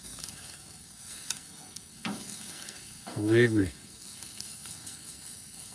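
Filet mignon steaks sizzling steadily on a hot gas grill's grates, with a couple of light clicks from metal tongs handling them about a second in.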